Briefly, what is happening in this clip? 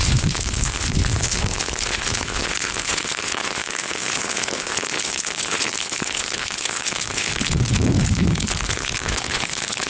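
Fresh pahoehoe lava advancing over older lava flows, crackling and popping continuously as the hot lava covers and breaks the older lava crust.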